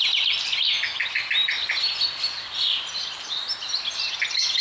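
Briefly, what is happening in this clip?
A chorus of songbirds singing, several overlapping.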